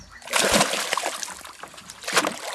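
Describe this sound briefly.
Hooked spot-tail bass thrashing at the water's surface beside a boat, splashing in several sudden bursts.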